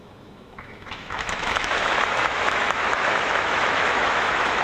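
Audience applauding: after a brief quiet lull with a couple of sharp clicks, the clapping swells up a little over a second in and holds steady.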